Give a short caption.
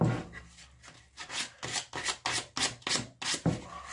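Hand sanding of carved wood with a small piece of hook-and-loop sandpaper.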